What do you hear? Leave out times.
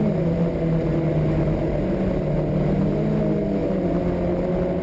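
Citroën Saxo's four-cylinder petrol engine with an aftermarket 4-branch exhaust manifold and Pipercross air filter, driven hard on a race circuit and heard from inside the cabin. The engine note holds high, steps between pitches, and several times drops sharply and climbs back.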